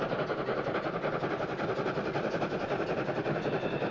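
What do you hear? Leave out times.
DB class 01.10 three-cylinder steam locomotive 01 1104 working a passenger train, its exhaust and running noise growing steadily louder as it approaches.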